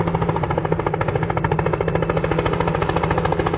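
Small helicopter's main rotor chopping in a fast, even beat, with a steady engine hum underneath.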